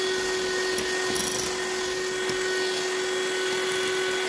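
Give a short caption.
Electric hand mixer running, its beaters whipping egg whites into foam.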